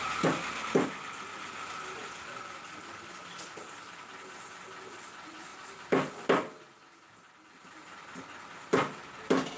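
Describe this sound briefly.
A kitchen knife chopping on a wooden cutting board, seven sharp strikes.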